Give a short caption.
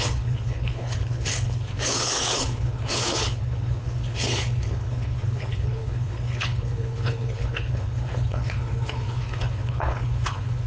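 A person slurping instant ramen noodles.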